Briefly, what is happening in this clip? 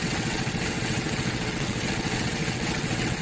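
Log band saw running steadily as its blade rips lengthwise through a teak log: a constant machine hum with the hiss of the blade in the wood, no breaks or changes.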